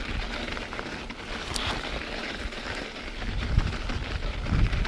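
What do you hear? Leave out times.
Mountain bike riding along a snowy forest trail: a steady rush of tyres rolling over snow mixed with wind rumbling on the microphone. It starts abruptly a moment in.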